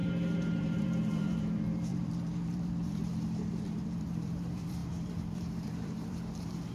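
Deep hum of a large church bell dying away after a strike. Its higher overtones fade out about one and a half seconds in, while the low hum lingers and slowly gets quieter.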